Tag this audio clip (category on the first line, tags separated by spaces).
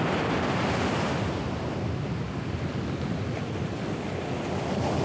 Soundscapes > Nature
seaside water soundscape wind natural portugal nature loop ambience waves relaxation saomiguel environmental ocean fieldrecording coastal shore sea azores foam praiadosmoinhos beach sand stereo marine surf